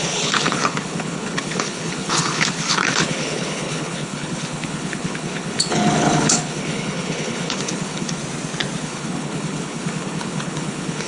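Small clicks and taps of gloved hands handling hard plastic parts and a small paint jar, with a brief squeak about five and a half seconds in.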